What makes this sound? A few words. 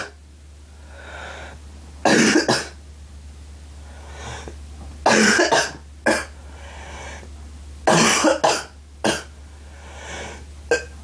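cough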